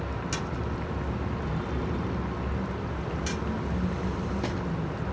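Tomato-sauce beans simmering in a frying pan: a steady low bubbling, with three brief clicks.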